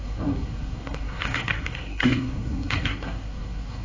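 A few separate keystrokes on a computer keyboard, typing a short search term.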